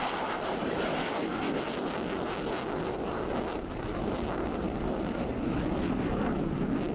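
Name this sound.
jet engine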